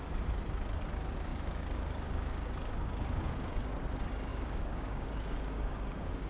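Steady outdoor noise with a heavy low rumble and no distinct events.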